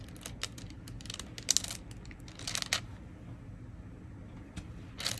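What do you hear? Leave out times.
Diamond painting: scattered faint clicks and crinkly rustles as a drill pen picks up resin drills and presses them onto the adhesive canvas.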